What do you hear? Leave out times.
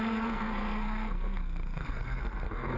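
A 125cc two-stroke racing kart engine at speed, heard from on board, its pitch climbing steadily as the kart accelerates down each straight and falling back as it slows for corners, several times over.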